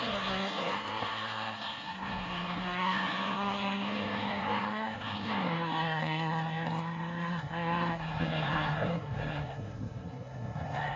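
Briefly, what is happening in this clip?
Racing engine running at high revs.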